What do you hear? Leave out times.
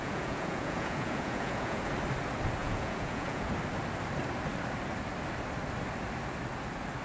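Hail falling hard: a dense, steady hiss and patter of hailstones striking the ground and parked cars.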